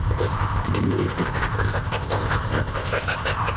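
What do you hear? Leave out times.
Kars shepherd dog panting rapidly with its head in a tree hollow, with many small clicks and crackles throughout.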